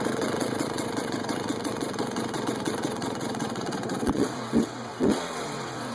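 Yamaha YZ250 two-stroke single-cylinder dirt bike engine idling with a rapid, even beat on its first run after a new top end. About four and a half seconds in, it gives three sharp bangs and its beat slows and falls in pitch.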